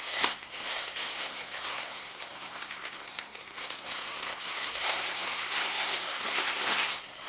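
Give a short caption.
Plastic packaging bag crinkling and rustling in the hands, with many irregular crackles, as clothing is handled in and out of it.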